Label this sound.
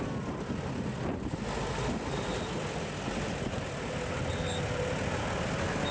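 siren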